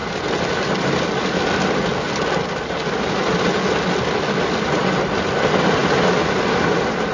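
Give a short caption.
Steady rain on a car's glass heard from inside the car, mixed with the even drone of a running vehicle.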